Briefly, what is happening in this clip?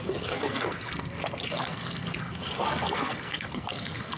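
Kayak paddling on calm water: the paddle blades dip and drip, making small, irregular splashes and trickles beside the inflatable kayak.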